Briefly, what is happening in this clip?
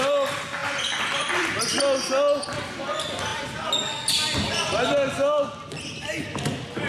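Live basketball play on a hardwood gym court: the ball dribbling and bouncing, sneakers squeaking in short high chirps, and players and spectators calling out indistinctly.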